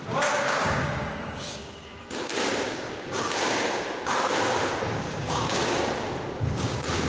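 A squash rally: a string of sharp smacks of the ball off rackets and walls, one every half second to a second, each ringing on in the echo of the walled court.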